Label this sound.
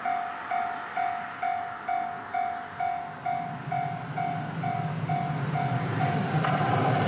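level crossing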